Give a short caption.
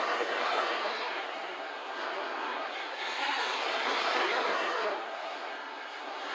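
Small waves washing onto a lakeshore.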